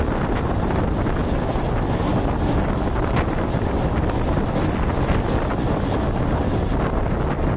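Loud wind buffeting the microphone from the speed of a moving Mumbai suburban electric train, mixed with the train's steady running noise on the rails.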